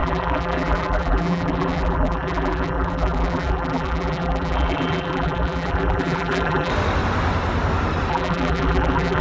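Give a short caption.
City street traffic noise.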